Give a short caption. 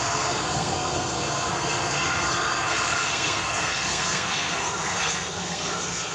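Airbus A320-214's CFM56 turbofan engines running as the airliner rolls along the runway.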